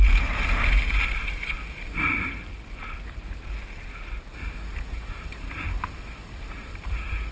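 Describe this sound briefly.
Downhill mountain bike rolling down a loose gravel trail, heard from a helmet camera.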